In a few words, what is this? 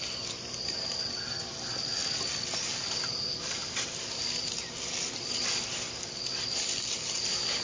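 grass rustling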